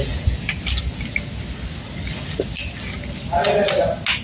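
Sparse metallic clicks and taps as hands and a wrench work on the timing chain and cam sprockets of a Toyota 2TR engine, the two sharpest clicks about three seconds in and just before the end.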